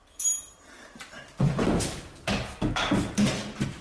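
A bicycle cargo trailer being handled during assembly. About half a second in there is a short metallic clink that rings briefly. From about one and a half seconds in comes a run of irregular knocks and clatter from its tube frame and plastic cargo box.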